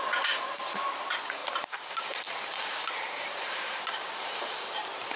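Folded cotton towels being handled and pressed flat on a padded table: soft cloth rubbing with a few sharp clicks and taps, the loudest a pair of taps about two seconds in.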